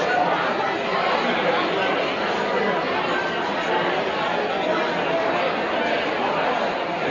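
Indistinct chatter of several people talking at once, a steady babble with no single voice standing out.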